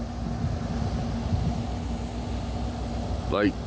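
A steady low machine hum with one constant tone, running under a pause in speech.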